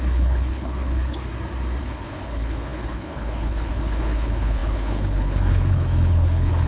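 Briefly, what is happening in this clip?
Plastic squeegee stroking and tapping on wet protective film over a car headlight.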